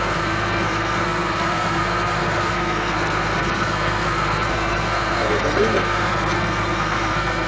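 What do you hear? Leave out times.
John Deere 8320R tractor's six-cylinder diesel engine idling steadily, heard from inside the cab.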